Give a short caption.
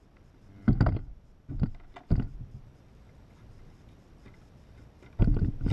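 Cardboard boxes being handled and opened by hand: flaps and box sides rubbing, scraping and knocking against a hard surface in several short bursts.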